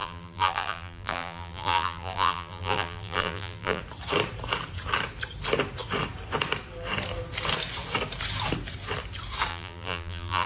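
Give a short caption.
Biting and chewing lumps of frosty white ice.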